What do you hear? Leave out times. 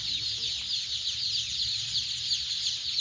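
A large flock of five-day-old Golden Misri chicks peeping, a dense unbroken chorus of high-pitched cheeps.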